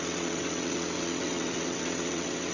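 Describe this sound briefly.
Drywall texture spraying rig running: the steady drone of an air compressor with the hiss of compressed air through a hopper gun spraying orange peel texture mud. The sound holds even and unbroken throughout.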